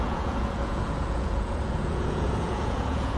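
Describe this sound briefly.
Road and traffic noise in a moving car with its window open: a steady low rumble of the car and the traffic around it, which the rider calls a lot of car noise.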